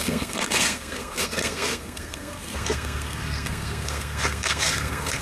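Large knife cutting through seer fish, with scattered sharp scrapes and knocks of the blade against the cutting surface. A low steady hum joins about halfway through.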